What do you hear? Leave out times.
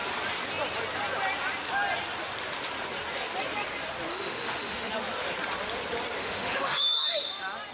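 Spectators chattering and calling out over the splashing of swimming water polo players.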